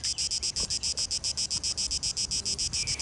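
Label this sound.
cricket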